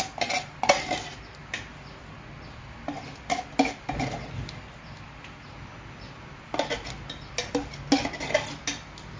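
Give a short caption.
A metal spoon clinking and scraping against a metal cup and a brass wok while scooping out thick chili paste. The clinks come in quick runs.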